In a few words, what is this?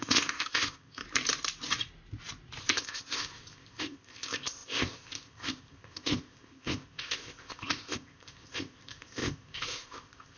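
slime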